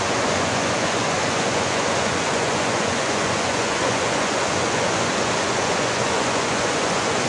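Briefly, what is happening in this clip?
Fast mountain stream rushing over boulders and small cascades: a steady, unbroken rush of water.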